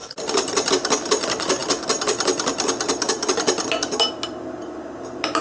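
Wire whisk beating hollandaise sauce in a glass bowl, its wires clicking rapidly and evenly against the glass. The whisking stops about two-thirds of the way through, leaving a couple of light clinks.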